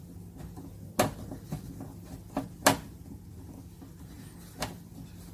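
Sharp clicks and knocks, a second or two apart, of a long screwdriver driving a mounting screw through a speaker's frame into a car door, the loudest about two and a half seconds in, over a low steady hum.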